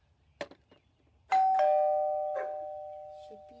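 Electric doorbell chime sounding ding-dong: a higher note, then a lower one just after, both ringing on and fading slowly. A short click comes about a second before the chime.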